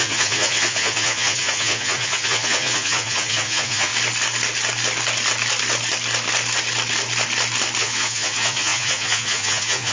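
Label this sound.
cocktail shaker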